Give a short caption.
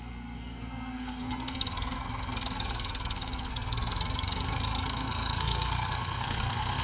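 Diesel tractor engines running under load as they pull trolleys heaped with soil.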